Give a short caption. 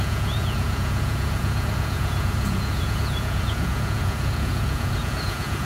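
Hyundai 140 excavator's diesel engine idling steadily, with small birds chirping now and then.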